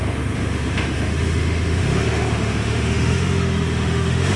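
Rock crawler buggy's engine revving under load as it climbs a steep rock ledge; the revs change about two seconds in and climb near the end.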